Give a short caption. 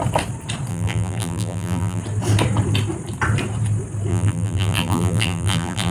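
Close-up eating sounds from two people eating by hand: wet chewing and mouth smacks with fingers scraping and tapping steel plates, many small irregular clicks. A faint steady high-pitched tone runs underneath.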